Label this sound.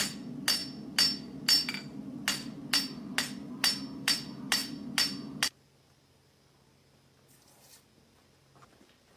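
hammer on anvil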